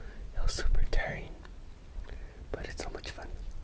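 A man whispering softly in two short stretches, about a second in and about three seconds in, with a quieter gap between.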